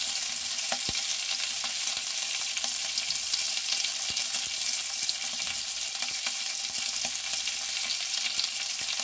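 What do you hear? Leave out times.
Cocktail sausage pieces sizzling steadily in a nonstick frying pan, with scattered clicks and scrapes from a spatula stirring them.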